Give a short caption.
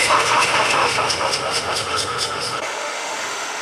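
Woodworking lathe's electric motor running with a steady hum while a tailstock cutting tool bores into a spinning cast iron workpiece.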